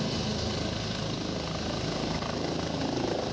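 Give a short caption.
Rescue helicopter flying low and close, its rotor and engine running loud and steady throughout.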